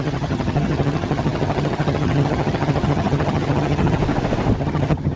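Hunter Original ceiling fan running, its blades turning with a low, unsteady whooshing rumble of moving air.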